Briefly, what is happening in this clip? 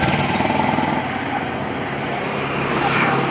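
Road traffic: vehicles driving past one after another, each rising and fading.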